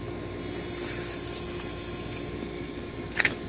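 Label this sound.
room tone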